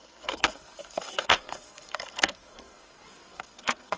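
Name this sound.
sewing machine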